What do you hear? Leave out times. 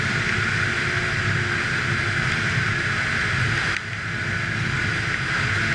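Snowmobile's two-stroke engine running at speed under wind and track rush, its pitch rising and falling slightly.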